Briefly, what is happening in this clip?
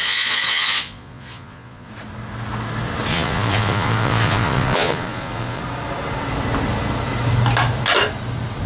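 Compressed air hissing from an air hose into a motorcycle tyre as it is inflated.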